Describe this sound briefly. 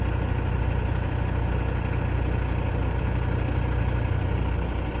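Semi-truck diesel engine idling with a steady low hum.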